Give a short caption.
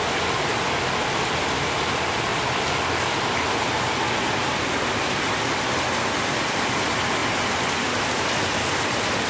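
Heavy rain pouring steadily, a dense even hiss with no letup.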